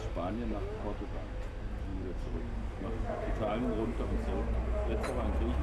neighbourhood café, south cologne, may 30, 2008. - project: "hasenbrot - a private sound diary"